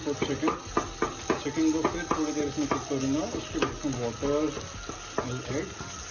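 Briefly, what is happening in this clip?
Spatula stirring and scraping chopped onions, tomatoes and spices frying in oil in a metal pressure cooker pot. Many quick scrapes and clicks against the pot sound over a steady sizzle.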